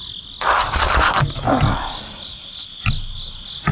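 Insects droning steadily at a high pitch. About half a second in comes a loud noisy burst lasting about a second, and several sharp knocks follow near the end.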